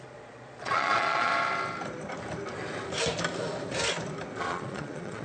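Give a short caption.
Cricut Maker cutting machine starting a cut with its rotary blade.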